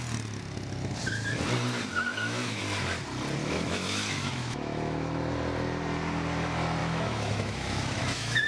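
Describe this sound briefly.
Suzuki supermoto motorcycle drifting in tight circles on a concrete driveway: the engine revs rise and fall again and again as the rear tyre spins and slides, over a steady hiss of tyre scrub.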